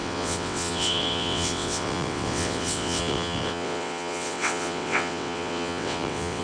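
Kitchen prep sounds: light clinks and scrapes of utensils, with two sharp knocks a little past the middle.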